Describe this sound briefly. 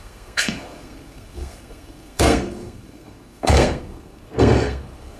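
Pots, lids and metal utensils being handled on a kitchen counter and stove: scattered knocks and clinks.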